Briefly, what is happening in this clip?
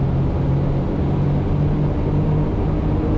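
MAN 4x4 truck's diesel engine running steadily as the truck drives along the road, a loud continuous low drone.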